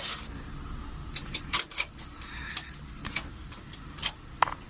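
A knitting-machine carriage finishes its pass across the needle bed in the first moment. Then come scattered light metallic clicks as a hand transfer tool and fingers move stitches and needles on the metal bed.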